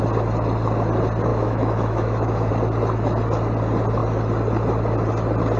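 A steady low motor-like hum with a rushing noise over it, unchanging throughout.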